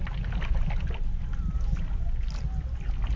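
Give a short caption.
Stand-up paddleboard paddle working through the water, with small splashes and trickles from the strokes, over a steady low rumble.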